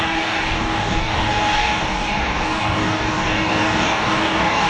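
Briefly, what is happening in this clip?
Boeing 777-200ER's twin jet engines running at low power as the airliner taxis: a steady rushing noise over a constant low hum.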